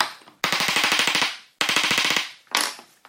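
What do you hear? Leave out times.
A compact cordless router with a flush-cut bit runs steadily.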